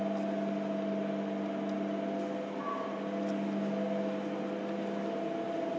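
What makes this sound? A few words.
machine hum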